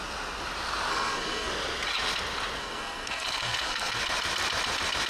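Small ATV engine chugging at a slow, uneven idle, with sharp regular pops about six or seven times a second starting a little past halfway in. The engine is struggling after being soaked by a wave, which the rider blames for it stalling.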